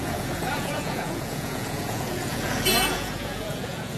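Busy street ambience: crowd chatter and passing traffic, with one brief, loud pitched sound just before three seconds in.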